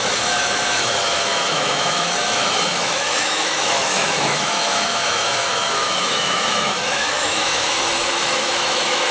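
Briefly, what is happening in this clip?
Portable table saw ripping a long pine board lengthwise along the fence: a steady motor whine over continuous cutting noise.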